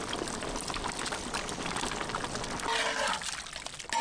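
Sliced tomatoes and green chillies tipped from a steel plate into a large pot of beef simmering in water, splashing into the bubbling broth.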